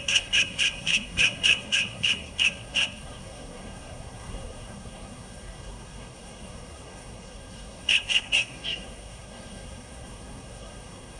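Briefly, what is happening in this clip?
Kingfisher calling.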